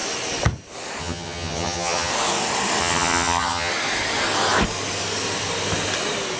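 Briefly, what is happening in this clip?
Numatic Henry 200 cylinder vacuum cleaner running, its floor head pushed back and forth over carpet, the suction noise stepping up and down with the strokes.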